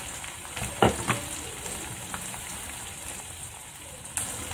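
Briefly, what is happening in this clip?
Sliced onions sizzling in hot oil in a kadai, a steady hiss.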